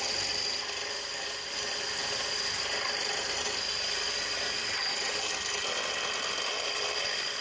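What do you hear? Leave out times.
Electric motor with a long rotary cutting bit chucked straight onto its shaft, running steadily while the bit grinds into a wooden carving. A rough rasping rises and falls as the wood is pressed against the spinning bit.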